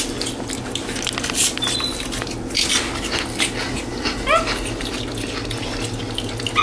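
Capuchin monkey eating crunchy corn-puff snacks: scattered crisp crunching clicks as it bites and picks pieces from the tub, with a short rising squeaky call about four seconds in.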